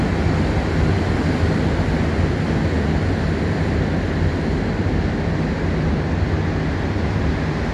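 Ocean surf breaking on a rocky shoreline, a steady wash of waves with a low rumble.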